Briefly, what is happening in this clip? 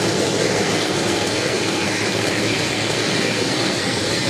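N gauge model train of tank wagons rolling along the track, a steady rolling noise from the wheels and running gear.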